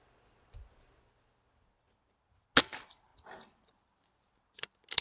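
A pre-charged pneumatic air rifle fires once with a sharp crack about three seconds in, followed half a second later by a softer, shorter sound. Short sharp clicks follow near the end.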